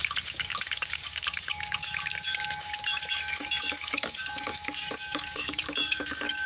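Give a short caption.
Hand percussion played by a group: rattles and sticks shaken and tapped in a fast, dense clatter.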